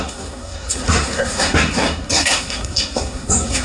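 A basketball bouncing on a concrete driveway as it is dribbled, with four or five thumps about a second apart. A few short high-pitched cries sound between the bounces.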